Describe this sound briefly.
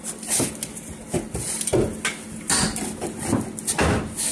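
Scattered metallic clinks and knocks of a wrench being fitted onto the brake caliper's 14 mm bolts and knocking against the caliper, with hand-handling rustle between.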